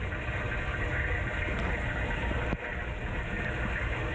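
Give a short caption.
Kenmore dishwasher in its wash phase with the upper spray arm running: water jets splash over the dishes and onto the camera over the steady hum of the pump. The sound cuts out suddenly several times and swells back each time.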